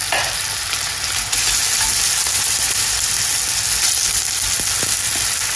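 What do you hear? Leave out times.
Curry-marinated goat meat sizzling in hot oil in an enamelled pot as pieces are added one by one.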